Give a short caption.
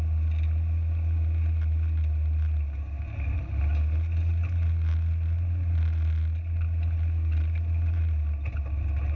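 Side-by-side UTV engine running steadily under throttle while driving over a gravel riverbed, with a low drone that eases off briefly a few times as the throttle is lifted.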